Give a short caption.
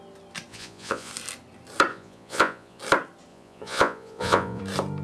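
Chef's knife slicing an onion on a wooden cutting board.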